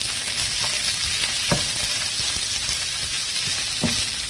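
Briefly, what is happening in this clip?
Lamb ribs sizzling in a nonstick frying pan.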